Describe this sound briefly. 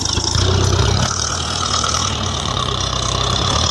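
Kubota M6040SU tractor's diesel engine running steadily as the tractor works a field with its blade and rear implement.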